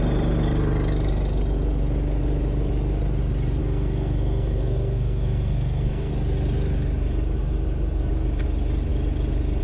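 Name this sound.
air compressor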